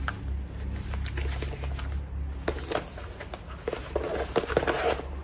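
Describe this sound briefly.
Handling noises of packing a small bag: rustling, soft clicks and taps as a wallet and a small plastic bottle are handled and put in, over a low steady hum.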